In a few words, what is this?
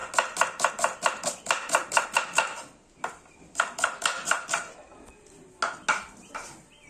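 knife chopping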